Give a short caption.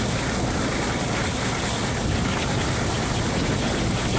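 Diesel locomotive hauling a moving train, its engine giving a steady low hum under the rush of wind and wheel noise.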